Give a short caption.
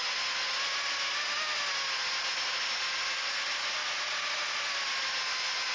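Micro FPV quadcopter's 1104 7500kv brushless motors spinning Gemfan 3018 props: a steady whine over hiss, its pitch dipping and rising briefly several times as the throttle changes.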